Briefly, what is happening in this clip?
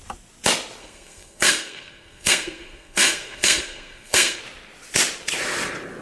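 Firecrackers going off.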